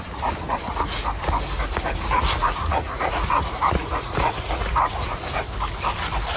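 A dog panting, a fairly faint run of short, quick breaths.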